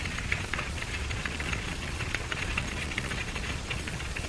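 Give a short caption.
Typewriter keys clacking in irregular runs of clicks.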